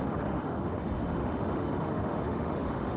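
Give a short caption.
Steady wind rush on the microphone of a vehicle in motion, with engine and road noise underneath.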